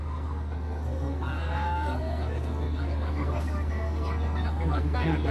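Large mobile generator set running with a steady low drone, with people's voices talking over it.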